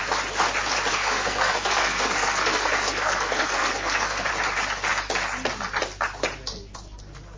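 Audience applauding, dense at first, then thinning to a few scattered claps over the last two seconds.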